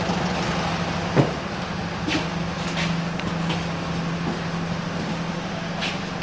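Cobus airport apron bus idling: a steady low engine and air-conditioning hum. A single thump comes about a second in, followed by a few light clicks.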